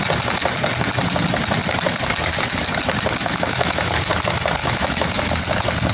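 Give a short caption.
Plastic drinks bottle holding loose flock fibres, shaken hard by hand to build up a static charge on the flock.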